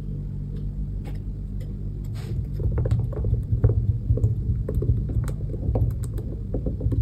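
Metal palette knife scraping and tapping texture paste onto a canvas: a run of small, irregular scrapes and ticks that grows busier about two and a half seconds in.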